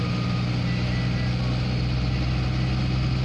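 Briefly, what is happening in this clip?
Steady low drone of a vehicle's engine and road noise, heard from inside the cabin while driving.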